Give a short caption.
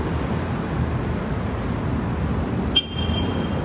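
Road traffic on a wide city avenue: cars passing with a steady tyre and engine hum.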